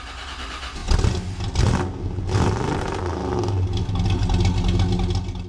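Car engine revving, with sharp blips about a second and a half and one and a half seconds in, then held at a steady high run until it cuts off suddenly.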